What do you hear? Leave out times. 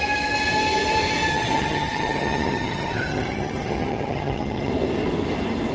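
Lastochka (Siemens Desiro RUS, ЭС2Г) electric train pulling past, its traction drive whining in a tone that rises steadily in pitch as it gathers speed, over the rumble of the wheels on the rails.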